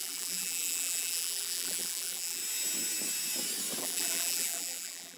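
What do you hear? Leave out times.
Combination bench grinder and belt sander running while a knife's handle is pressed against the sanding belt.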